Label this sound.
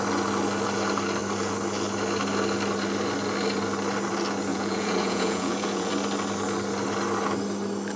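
electric drill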